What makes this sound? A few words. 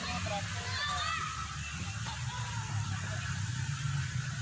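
children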